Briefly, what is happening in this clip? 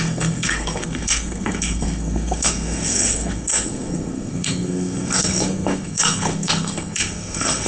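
Close-up eating sounds of green mussels and corn in Padang sauce: chewing.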